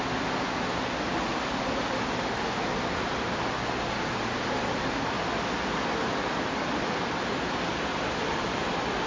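Steady rushing noise with a faint low hum from a Korail electric commuter train standing at a station platform.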